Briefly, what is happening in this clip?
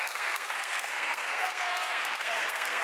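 Steady din of a busy table tennis hall: a dense patter of many ping-pong balls clicking off paddles and tables at several matches at once, with voices mixed in.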